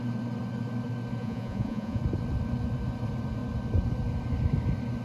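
Pellet grill running, its fan giving a steady hum, over a low, uneven rumble that swells about four seconds in.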